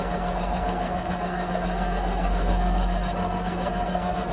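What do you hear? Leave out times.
Mitsubishi engine lathe running under power, turning a long steel shaft against the cutting tool, with the follow rest's rollers riding on the work.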